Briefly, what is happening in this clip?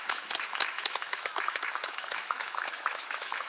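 Spectators applauding steadily, many separate hand claps overlapping in quick irregular succession.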